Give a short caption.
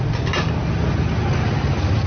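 Street traffic: a steady low rumble of passing vehicles.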